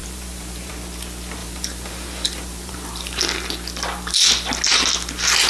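Close-up biting and chewing of a sauce-covered piece of king crab. The bites start about three and a half seconds in, and the loudest comes about a second later, followed by several smaller chews.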